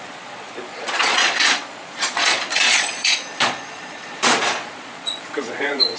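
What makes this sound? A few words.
handling noise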